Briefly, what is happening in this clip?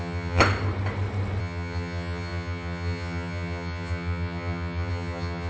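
Kitchen range hood fan humming steadily while chopped onions fry in oil in a stainless steel wok.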